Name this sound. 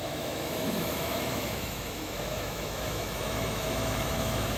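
truck engine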